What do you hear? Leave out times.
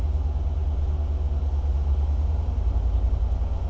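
Land Rover Discovery 2 driving slowly through soft beach sand: a steady low rumble of engine and tyres that swells a little now and then.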